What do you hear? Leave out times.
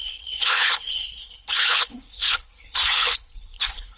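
Hand-milking a cow into a plastic bucket.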